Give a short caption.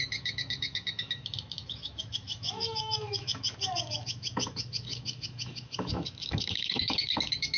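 Recorded swiftlet lure calls played through horn tweeters: fast, unbroken trains of high twittering chirps.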